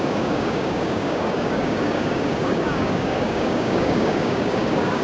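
Steady rush of floodwater running over the road, with faint voices from the crowd in the background.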